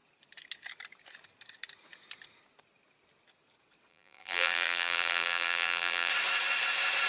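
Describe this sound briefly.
Electric drill with a small bit drilling out the rivets in the metal base of a diecast toy car.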